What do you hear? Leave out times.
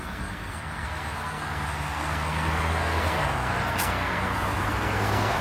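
A vehicle passing.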